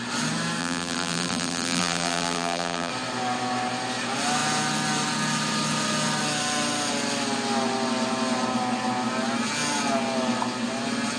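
Small electric motor driving a rose engine's belt-driven cutter through a rosette cut: a steady motor whine whose pitch slowly sags and rises again a couple of times. The motor has seen heavy use, and the owner expects it to give out.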